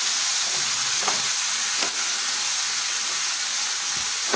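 Cut water lily stems sizzling in hot oil in a wok while a spatula stirs them. The steady frying hiss carries a few light knocks of the spatula against the pan.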